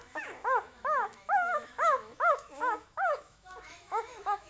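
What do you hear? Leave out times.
Newborn puppy whining.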